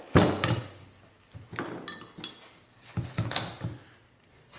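A whitetail deer's lower jaw being forced and snapped away from the skull at a table's edge: two sharp cracks about half a second to half a second in, then scattered lighter knocks and clicks.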